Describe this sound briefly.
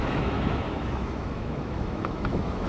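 Surf washing and breaking against a sandstone rock shelf, with wind buffeting the microphone in a steady low rumble.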